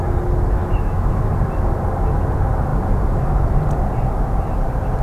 Sounds of lake Žirgų g., Utena, Lithuania - Sounds of lake
Sounds of lake
11 October 2018